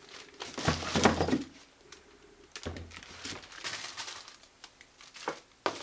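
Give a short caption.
Plastic wrapping crinkling and cardboard rustling as a heavy magnetic drill is lifted from its box and set down on a wooden bench.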